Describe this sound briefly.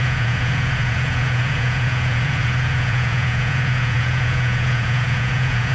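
Cessna Hawk XP's six-cylinder Continental IO-360 engine and propeller running steadily in flight, a constant loud drone with a strong low hum.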